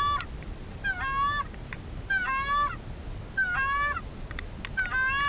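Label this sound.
goose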